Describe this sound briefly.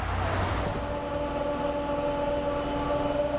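Inside a city bus: a steady mechanical whine from the bus.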